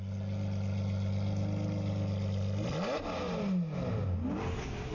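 Straight-piped Lamborghini Murciélago V12 idling steadily, then revved twice, about three seconds in and again near the end, the pitch rising sharply and falling back to idle each time.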